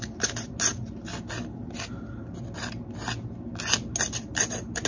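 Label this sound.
glaze scraping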